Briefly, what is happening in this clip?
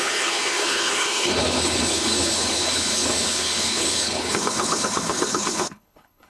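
Woodworking jointer-planer running loudly, its cutterhead planing an oak strip fed along the fence.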